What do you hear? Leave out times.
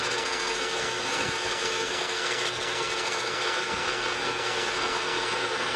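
Metal lathe running under power while a carbide-insert tool turns down a metal spacer held on an arbor, making a steady machine hum with several held tones over the hiss of cutting. The high tones shift slightly a few times.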